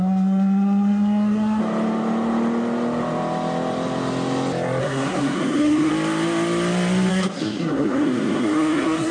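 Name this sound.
car engine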